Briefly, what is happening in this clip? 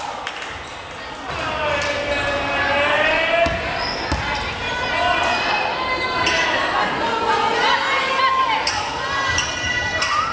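Volleyball being struck and bouncing on a gym floor during a rally, with overlapping voices of players and spectators calling out throughout.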